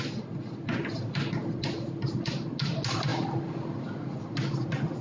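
Chalk writing on a blackboard: a quick, irregular run of about a dozen sharp taps and short scratches as the strokes are made. A steady low hum sits underneath.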